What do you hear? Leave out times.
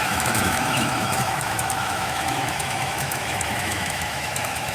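HO scale Bachmann model diesel locomotive's DCC sound decoder playing diesel engine sound through its small speaker.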